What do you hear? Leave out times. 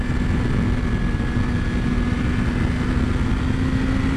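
Sport bike engine running steadily under way.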